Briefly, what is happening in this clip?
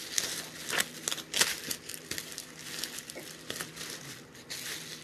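Plastic bubble wrap crinkling and rustling as it is handled and unwrapped, with many short, sharp crackles.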